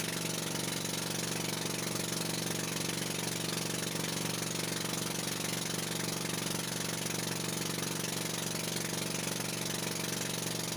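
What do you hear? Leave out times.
A small fishing boat's engine running steadily while under way, an even drone that holds the same pitch throughout, over a constant hiss of water rushing past the hull.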